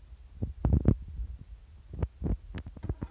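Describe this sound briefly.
Soft knocks and clicks from a CD and its plastic case being handled, about a dozen irregular taps.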